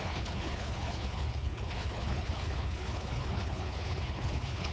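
Scania N94UD OmniDekka double-decker bus running, heard from inside the upper deck: a steady low engine drone under a wash of road and body noise, with a few light rattles.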